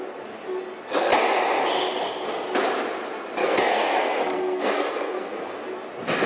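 Squash ball being struck back and forth in a rally: about five sharp hits of racquet and ball on the walls, roughly a second or more apart, each ringing in the enclosed court.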